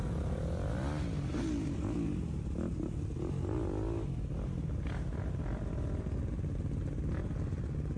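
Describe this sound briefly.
Dirt bike engine revving in repeated bursts, the pitch climbing and falling again and again over a steady low rumble, as the bike fights its way up a steep grassy slope.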